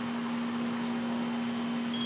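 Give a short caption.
Crickets chirping in intermittent rapid trills over a steady low hum.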